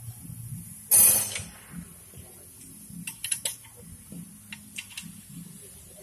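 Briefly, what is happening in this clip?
Metal wrench working the bolts of a tractor clutch pressure plate, tightening it for adjustment: scattered metallic clicks and ticks.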